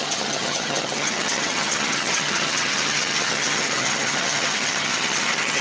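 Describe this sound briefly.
Old Ruston Hornsby-style desi diesel engine running steadily under load, driving a flour mill through belts and a line shaft. Its even beat is mixed with the whirr of the grinder and the spinning pulleys.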